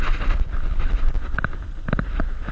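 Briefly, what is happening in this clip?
Footsteps knocking on wooden boardwalk planks in irregular clusters, over a steady low rumble of wind on the microphone.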